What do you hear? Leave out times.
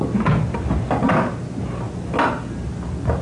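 Half a dozen sharp, irregular wooden knocks and clatters as breaking boards are handled on the floor, over a low steady hum.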